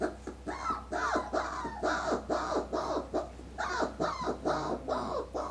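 Brindle whippet puppy screaming: an unbroken run of short, high yelping cries, about three a second, each bending down in pitch.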